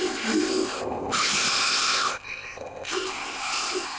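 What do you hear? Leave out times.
Small electric motors of a Huina 1593 RC excavator whining in short runs, each run's pitch rising and falling as the toy's drives start and stop.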